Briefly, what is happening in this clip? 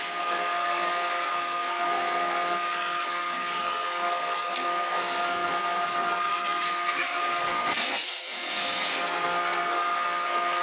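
Steady machinery hum with a constant high whine from a running forging hammer and industrial robot cell.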